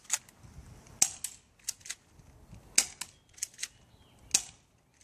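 Stinger 6mm airsoft pistol being fired over and over: sharp, short snapping clicks, mostly in close pairs about a fifth of a second apart, recurring every second or so.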